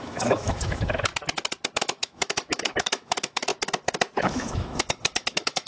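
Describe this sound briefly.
Hammer striking the tabs of a sheet-metal forge box, metal on metal.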